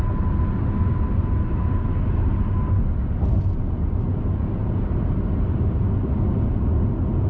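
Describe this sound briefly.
Steady low rumble of tyres and engine heard from inside a car cruising at motorway speed.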